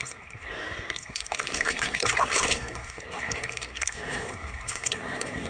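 A freshly removed deer heart being handled by hand over leaf litter: wet, dripping handling sounds with irregular crackles of leaves, loudest about halfway through.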